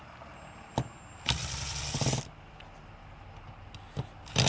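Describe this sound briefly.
Cordless impact driver hammering in short bursts as it backs out small screws on a Yamaha Rhino 660 carburetor.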